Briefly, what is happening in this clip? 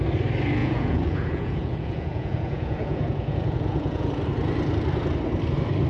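Motorcycle engine running at a steady pace while riding, under a steady low rumble of wind and road noise.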